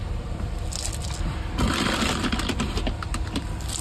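Light, irregular clicking and rustling of namkeen snack mix being stirred into poha, denser for a moment about two seconds in.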